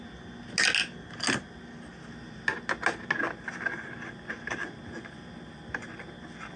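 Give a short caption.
Scattered sharp clicks and knocks of hands handling a hard plastic toy vehicle.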